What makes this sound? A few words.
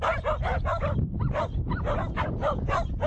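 dog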